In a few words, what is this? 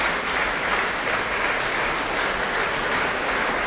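applause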